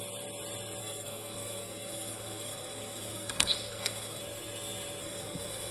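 A steady electrical hum made of several fixed tones, with two faint clicks about halfway through.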